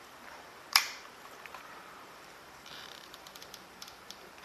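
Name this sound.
object handling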